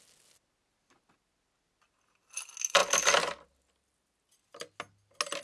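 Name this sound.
metal parts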